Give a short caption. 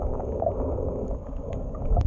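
Muffled underwater water noise picked up by a camera held underwater: a steady low rumble and swish with scattered sharp clicks.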